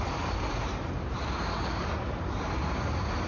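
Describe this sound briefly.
Street traffic: a steady low rumble of engines, with passing vehicles' hiss swelling and fading several times.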